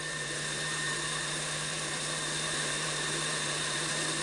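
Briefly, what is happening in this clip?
Countertop blender running steadily at speed, puréeing tomato salsa with jalapeño: a constant motor hum under an even rush of noise.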